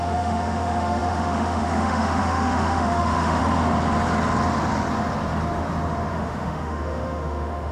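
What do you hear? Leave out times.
Tractor with a loaded manure spreader running over rough ground, with clattering and bumping.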